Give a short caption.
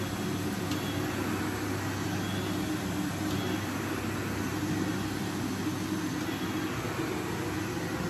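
Upright vacuum cleaner running on carpet, its motor and brush roll making a steady noise.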